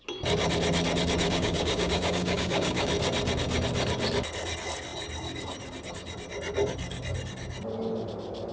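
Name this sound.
file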